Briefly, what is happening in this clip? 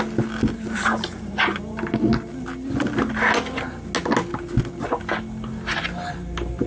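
LEGO bricks clicking and tapping as small plates are handled and pressed together on a wooden tabletop, in irregular sharp clicks.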